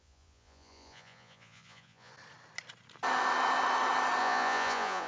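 Electric heat gun switched on suddenly about three seconds in, its fan blowing steadily with a motor whine, then starting to wind down near the end with the whine falling. It is drying freshly brushed contact cement on leather so the glue tacks up.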